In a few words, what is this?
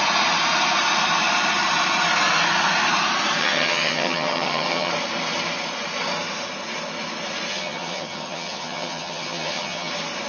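welding torch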